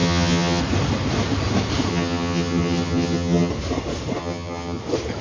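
Freight train rumbling past, its wagon wheels clacking over the rail joints. The brake van at the tail goes by and the sound slowly fades as the train moves away.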